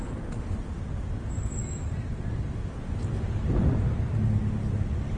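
Street traffic noise with a low rumble of wind on the microphone, recorded from a moving bicycle. About three and a half seconds in, a passing motor vehicle's steady engine hum grows louder.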